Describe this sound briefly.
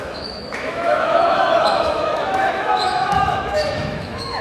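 Indoor basketball game sounds: a basketball bouncing on a hardwood gym floor amid the indistinct voices of spectators and players, all echoing in a large gym.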